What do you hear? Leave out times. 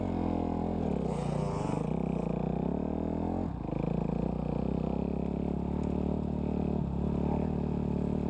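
Enduro dirt bike engine running under way on a trail, its pitch rising and falling several times as the throttle is opened and closed.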